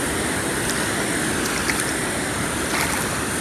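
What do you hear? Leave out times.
Steady rush of ocean surf and shallow seawater washing over a sandy beach. A few short sharp clicks.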